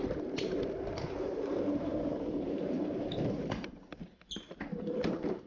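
A child's pink plastic ride-on toy car rolling across a hardwood floor, with the steady rumble of its wheels and clattering knocks and clicks. The rumble stops briefly about four seconds in, then starts again, with a couple of short squeaks.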